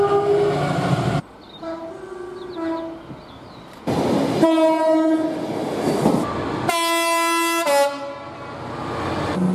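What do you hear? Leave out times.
Train horns sounded again and again by several different trains in turn, each a blast of one or two notes, with sudden cuts between clips and the rumble of the approaching trains between blasts.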